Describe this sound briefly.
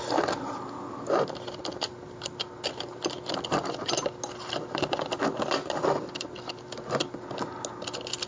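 Irregular small clicks, ticks and scrapes of a thin precision screwdriver working at the plastic canopy and shell of a model, prying the parts apart, over a faint steady hum.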